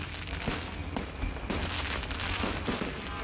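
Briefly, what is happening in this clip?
Aerial fireworks bursting in a steady barrage.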